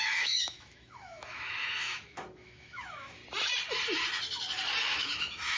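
Scarlet macaw vocalizing: a run of short calls that fall in pitch, then a longer, harsher call of about two seconds in the second half.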